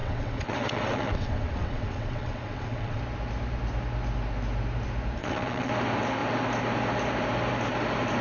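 Double-stack intermodal freight train rolling past: a steady rumble of steel wheels on rail with regular faint clicks. There is a single thump about a second in, and the sound turns duller for a few seconds before clearing again.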